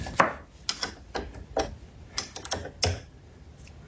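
Sharp metallic clicks and taps, about a dozen over three seconds and loudest at the start, then quieter. They come from a washer and bolt being fitted by hand to the quill return spring housing of a 1937 Walker Turner drill press, and a wrench being set on the bolt.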